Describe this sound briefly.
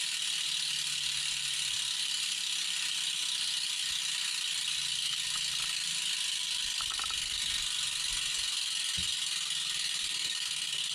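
Six-pawl freewheel hub of a Superteam 50 mm carbon rear wheel ratcheting as the wheel coasts, a fast, even clicking buzz.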